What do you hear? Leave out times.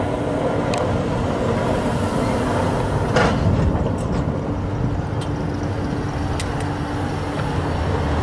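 Virginia Railway Express bilevel commuter cars rolling past: a steady noise of wheels on rail under a constant low hum.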